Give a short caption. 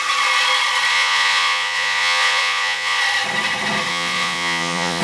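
Cordless power tool running loud against the truck's underside exhaust.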